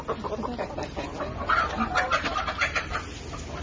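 A crowd of Dekalb Brown laying hens clucking and squawking, many short overlapping calls. A steady high hiss comes in about three seconds in.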